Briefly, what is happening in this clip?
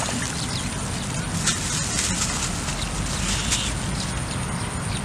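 Open-air field ambience: a steady low wind-like rumble with scattered short chirps and a faint steady high buzz.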